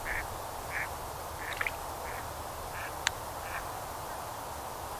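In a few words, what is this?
duck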